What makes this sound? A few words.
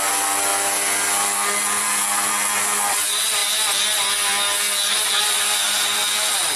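immersion blender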